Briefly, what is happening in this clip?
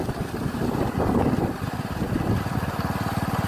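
Motorcycle engine running steadily at riding speed, mixed with wind rushing on the microphone.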